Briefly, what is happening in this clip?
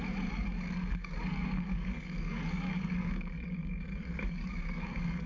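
Recumbent trike riding along a concrete trail: a steady, even hum with a constant low rumble and wind noise on the front-mounted camera's microphone.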